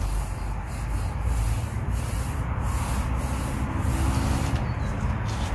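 Repeated rubbing strokes of paint being worked by hand along the ribs of a corrugated steel roller garage door, about one or two strokes a second, over a low steady rumble.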